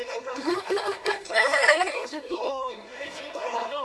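Several young men talking over one another in Korean, with bits of laughter.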